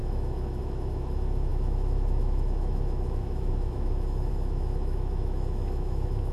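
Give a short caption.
VW car engine idling in park, heard from inside the cabin as a steady low rumble while the DSG transmission runs its basic-settings adaptation.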